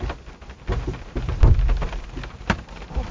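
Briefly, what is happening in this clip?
Rain falling on a car, heard from inside the cabin: scattered drops tapping irregularly on the roof and windshield, with a few louder thuds.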